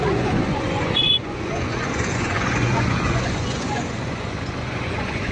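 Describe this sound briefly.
Road traffic of motorcycles, scooters, an auto-rickshaw, cars and a truck passing on a wet road.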